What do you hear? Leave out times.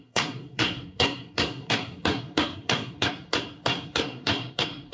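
Steady hammer blows driving a new wooden handle into a restored claw hammer's steel head.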